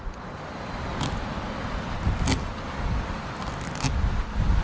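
Fillet knife slicing along a walleye's backbone, with a few short clicks as the blade crosses the bones, over a steady low rumble.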